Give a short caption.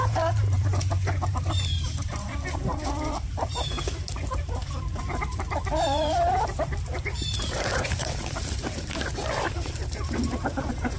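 A flock of free-range chickens, many of them black Hmong chickens, clucks and calls continuously.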